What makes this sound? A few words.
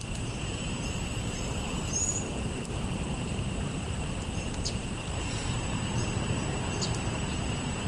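songbird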